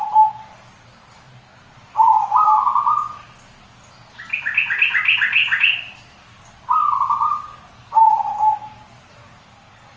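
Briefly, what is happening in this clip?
Caged zebra doves (perkutut) cooing.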